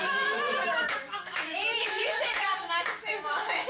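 Hand claps, about five in an even rhythm of roughly two a second, starting about a second in, over people's voices.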